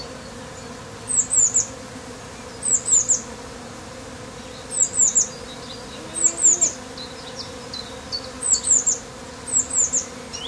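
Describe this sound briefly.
Honeybees humming steadily around a hive entrance.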